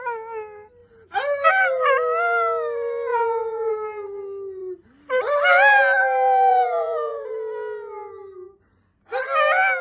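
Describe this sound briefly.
Dog howling over and over.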